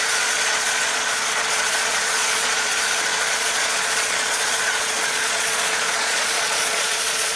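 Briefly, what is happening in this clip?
Dazzini TCI260VH quarry chain saw running steadily, its chain cutting vertically into wet stone, with a constant hum and a higher steady tone.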